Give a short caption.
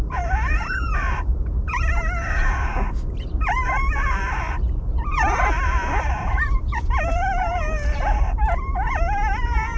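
Young puppies whining.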